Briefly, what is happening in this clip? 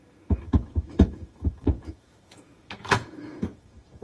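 Ink pad dabbed again and again onto a rubber stamp to ink it.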